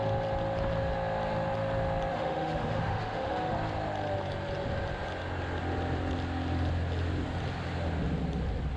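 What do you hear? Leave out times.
Outboard motor running at speed, pushing a small inflatable boat, its engine note shifting in pitch a few times, over the rush of water churned up in the wake.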